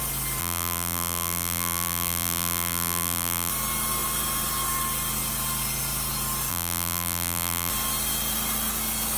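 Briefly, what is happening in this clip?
Norwood LumberMate Pro MX34 bandsaw sawmill running.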